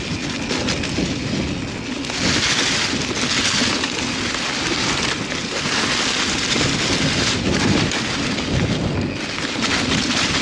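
Mountain bike being ridden over a rough dirt and rock trail: tyres rolling and crunching, with many small rattles and clicks from the bike. A rushing hiss swells and fades every few seconds.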